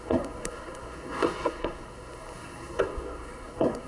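About five short, sharp clicks and taps of a hand screwdriver working the small screws that hold a wine cooler's circuit board, with no motor sound.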